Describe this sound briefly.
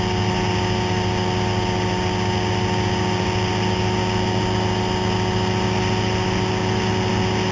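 Ultralight trike's engine and propeller running at a steady cruise setting in flight: one constant drone that does not change in pitch or level.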